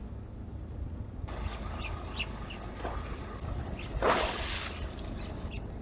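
Open-sea ambience on a small fishing boat: a steady low rumble of wind and sea, with short high chirps here and there. A brief loud rush of noise comes about four and a half seconds in.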